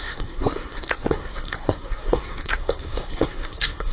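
Wet mouth sounds of eating soft milk-rice kheer by hand, close to a clip-on microphone: irregular smacks and clicks of chewing, a few each second.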